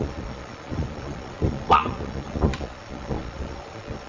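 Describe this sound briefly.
A dog barking.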